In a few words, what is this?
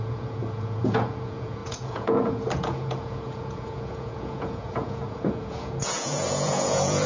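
air compressor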